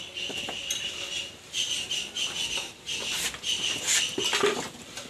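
Metal cookware being handled: an aluminium pot scraping and clinking against steel bowls, with a run of short high squeaks and a louder clatter about three and a half to four and a half seconds in.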